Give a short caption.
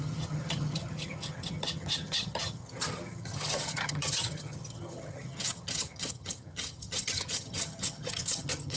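A knife scraping the scales off a small Nile tilapia on a wooden chopping block.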